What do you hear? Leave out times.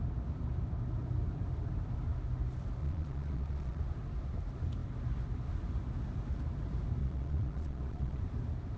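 2010 BMW 3 Series engine heard from inside the cabin on track.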